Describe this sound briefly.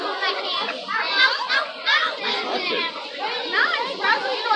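A crowd of young children chattering and calling out over one another, many high voices at once without a break.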